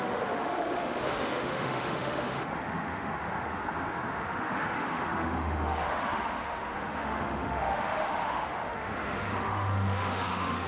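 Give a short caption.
Highway traffic: a steady rush of road and tyre noise.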